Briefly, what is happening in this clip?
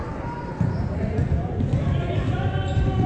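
A basketball being dribbled on a hardwood gym floor, with indistinct shouting voices echoing around the hall.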